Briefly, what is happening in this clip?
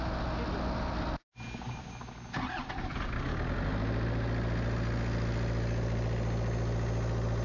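Kubota KX161 mini excavator's four-cylinder diesel engine running steadily, heard close up in the open engine bay. The owner hears loose compression in its sound and suspects overheating and a compression problem.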